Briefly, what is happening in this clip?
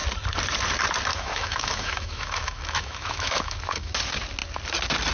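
Plastic bags and dry grass crinkling and rustling as hands rummage through a pile of rubbish, with scattered small clicks and knocks.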